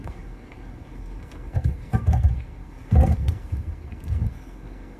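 Chopped tomato pieces tipped from a glass bowl into a stainless steel blender jar: a few soft, scattered thuds and light knocks, the loudest a little past the middle.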